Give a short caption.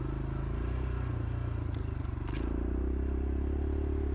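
Dirt bike engine running steadily while being ridden.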